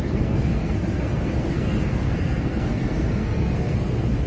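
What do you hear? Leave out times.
Steady low rumble of a car driving through a road tunnel, with tyre and engine noise heard from inside the cabin.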